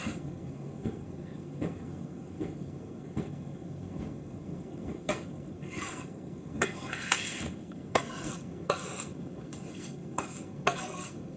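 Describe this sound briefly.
A metal spoon clinking and scraping against a metal plate and the rim of a large metal pot as cooked rice is pushed into the pot and spread into a layer.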